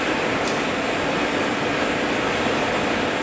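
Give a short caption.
Herbert 9C combination turret lathe running, a loud steady mechanical hum from its headstock drive.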